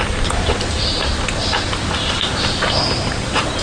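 A person chewing a mouthful of seekh kebab with lemon and ginger: faint, soft wet mouth clicks scattered irregularly over a low steady hum.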